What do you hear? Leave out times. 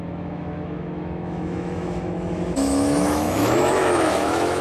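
Drag racing car idling.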